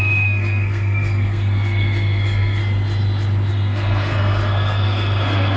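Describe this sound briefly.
SA 342 Gazelle helicopter's turbine whine slowly falling in pitch as the engine winds down, over a steady low hum.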